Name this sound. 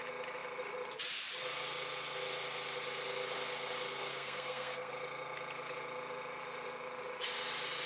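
airbrush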